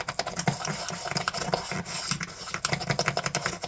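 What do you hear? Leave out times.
Old toothbrush scrubbing the inside of a small metal carburettor float bowl: quick, repeated brushing strokes of bristles against metal, cleaning out the bowl with carb spray.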